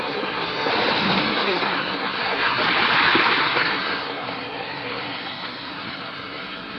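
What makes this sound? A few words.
rushing noise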